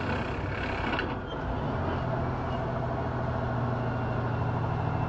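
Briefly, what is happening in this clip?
Semi truck's engine running with road noise, heard from inside the cab as the truck slows down.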